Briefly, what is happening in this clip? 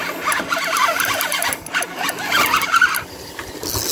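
Spinning reel being cranked against a hooked fish on a bent rod, giving irregular squeaks and clicks.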